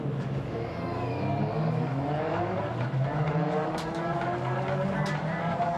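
Subaru rally cars' turbocharged boxer engines revving up and down hard as they run the demo course, with two sharp cracks a second apart in the second half.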